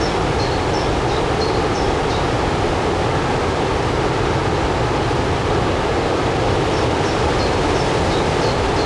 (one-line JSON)
{"title": "workum, suderséleane: small forest - the city, the country & me: wind blows through trees", "date": "2015-06-13 18:29:00", "description": "stormy late afternoon, wind blows through trees\nthe city, the country & me: june 13, 2015", "latitude": "52.97", "longitude": "5.41", "altitude": "2", "timezone": "Europe/Amsterdam"}